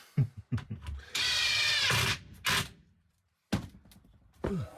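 Cordless drill driving a screw into a wooden frame: the motor runs steadily for about a second, rising a little in pitch at the end, then gives one short second burst. A few sharp knocks follow near the end.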